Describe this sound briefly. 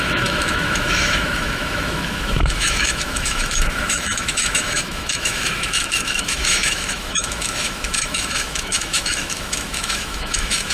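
Bicycle rolling over asphalt.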